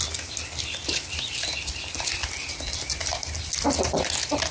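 Mostly quiet, with faint ticks of chickens pecking at seed on the ground; about three and a half seconds in, a chicken gives a few short clucks.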